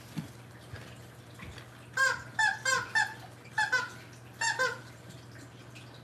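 Rubber squeaky dog toy squeezed and released, making about eight short squeaks in quick pairs, each dipping slightly in pitch.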